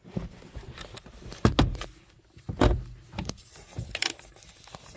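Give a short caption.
Handling noise from steering-wheel reassembly: irregular clicks and rattles of wiring and plastic connectors being pulled through.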